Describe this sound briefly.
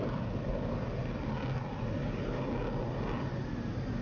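MiG-29 fighter jet's twin jet engines, loud and steady.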